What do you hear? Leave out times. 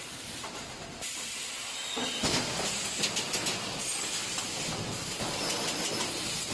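3D EPS wire-mesh panel machine running.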